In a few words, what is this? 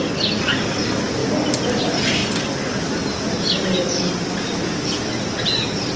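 bird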